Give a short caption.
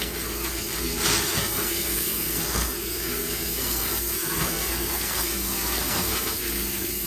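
Electric pottery wheel running with a steady hum, with wet sounds of clay and water being worked on the spinning wheel.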